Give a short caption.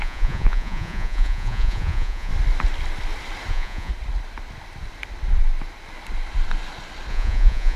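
River water rushing past an inflatable kayak, with a gusty rumble of wind on the microphone and scattered sharp ticks and splashes.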